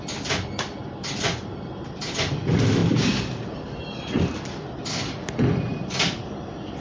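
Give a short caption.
Two electric trains coupling: a run of metallic knocks and clunks as the couplers come together.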